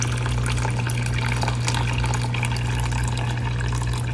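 Water pouring from a clear acrylic container through a fine mesh fish net into a plastic tub, a steady splashing trickle, over a steady low hum.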